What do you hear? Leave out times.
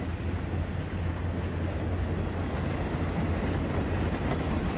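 Streamlined stainless-steel passenger cars of an excursion train rolling past, their wheels clicking and rumbling steadily on the rails.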